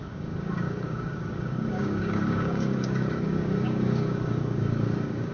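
A motor vehicle engine running steadily. It gets louder about one and a half seconds in, with a few light clicks over it.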